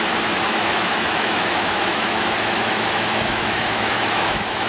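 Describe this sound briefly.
Steady, unbroken wash of surf and wind noise on the microphone, with a faint low hum running underneath.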